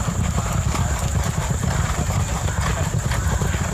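Hoofbeats of several racehorses galloping together on a dirt track: a rapid, uneven stream of dull thuds.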